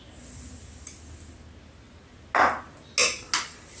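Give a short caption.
A steel ladle clinking against a metal kadhai and a ceramic serving bowl as curry is ladled out.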